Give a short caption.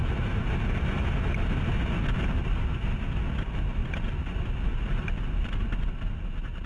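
Wind buffeting the microphone of a camera on a road bike at descending speed: a steady low rumbling rush.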